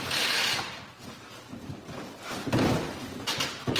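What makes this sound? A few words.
power driver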